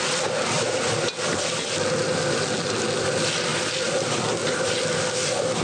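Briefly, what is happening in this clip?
Cabbage, onion and carrot stir-frying in a wok over a high gas flame: steady sizzling over the burner's roar as the vegetables are tossed.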